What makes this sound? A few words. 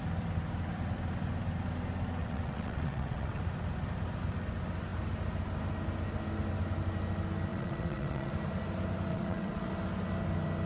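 truck engine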